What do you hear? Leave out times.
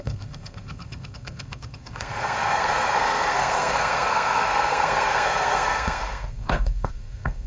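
Clear wrap tape being pulled and pressed onto a cracked iPhone 12's back glass, with sharp clicks.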